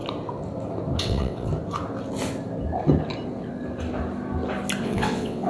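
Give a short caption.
A person chewing a mouthful of food eaten by hand.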